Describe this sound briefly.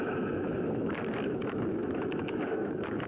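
Mountain bike riding fast down a forest dirt trail, heard up close from a camera riding along: a steady rumble of tyres over dirt and fallen leaves, broken by frequent clatters and knocks as the bike rattles over bumps.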